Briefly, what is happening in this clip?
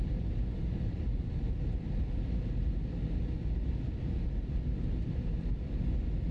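Steady cabin noise inside an Airbus A320-family airliner in flight: an even rumble of the engines and rushing air.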